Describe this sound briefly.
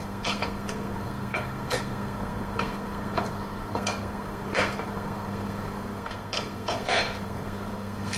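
Irregular light clicks and taps of hand tools and small metal parts being handled, with a faint steady hum underneath.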